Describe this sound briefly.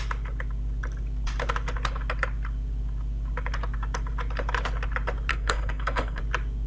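Typing on a computer keyboard in three bursts of quick keystrokes with short pauses between them, as form fields are filled in.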